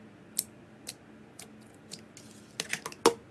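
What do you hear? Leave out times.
Hands squishing and kneading clear, wet slime in a basin: dense wet crackling and squelching.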